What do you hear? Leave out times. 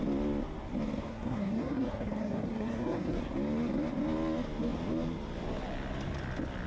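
Dirt bike engine under way on a dirt trail, its pitch rising and dropping back again and again as the throttle is opened and closed.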